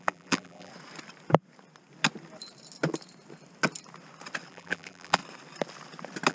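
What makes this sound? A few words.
ice axe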